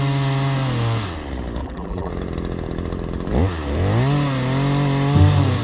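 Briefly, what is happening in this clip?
Gas chainsaw cutting a tree branch.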